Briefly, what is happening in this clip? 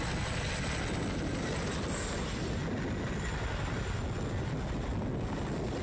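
Boeing Chinook tandem-rotor helicopter flying low: a loud, steady, rapid chop from its two rotors with a thin high turbine whine over it that wavers slightly in pitch.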